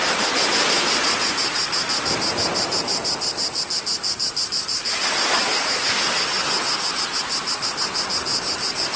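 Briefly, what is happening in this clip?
Cicadas buzzing steadily in a shrill, rapidly pulsing drone.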